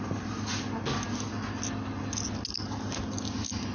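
Metal coins clinking together in a hand, with a couple of sharp metallic clinks about two and a half seconds in, over a steady low hum.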